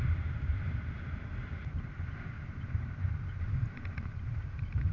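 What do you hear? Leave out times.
Airflow buffeting the microphone of a paraglider's camera in flight: a low rumble that swells and eases.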